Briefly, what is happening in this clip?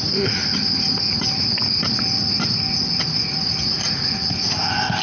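Steady high-pitched trilling of night insects.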